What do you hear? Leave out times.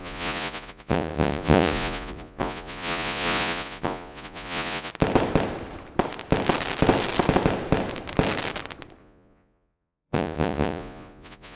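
Aerial fireworks going off: a fast, irregular run of sharp bangs from bursting shells with dense crackle between them.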